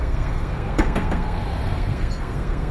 Lianyun St., Zhongzheng Dist., Taipei City - Around the corner